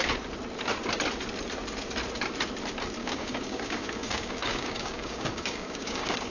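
Linotype typesetting machine running: irregular mechanical clicks and clacks over a steady hum.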